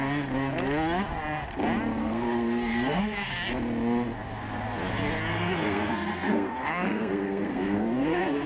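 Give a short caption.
85cc two-stroke motocross bike engine heard close up on board, revved hard.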